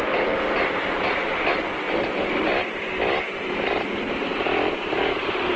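Off-road vehicle engine running loud and revving, its pitch rising and falling repeatedly.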